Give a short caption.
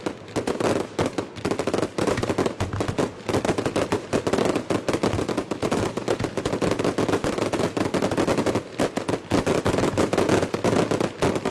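Fireworks finale barrage heard close to the launch site: rapid, overlapping bangs of shells being fired and bursting.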